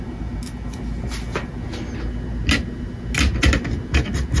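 Small clicks and taps of a screwdriver and screws against a circuit board as it is fitted onto its standoffs and the screws are started. Quiet for the first couple of seconds, then a few sharp clicks from about three seconds in.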